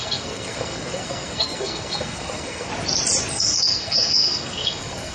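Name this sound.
bird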